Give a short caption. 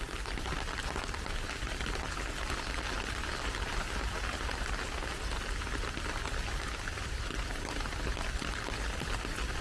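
Steady rain falling: an even hiss scattered with many sharp ticks of individual drops striking close by.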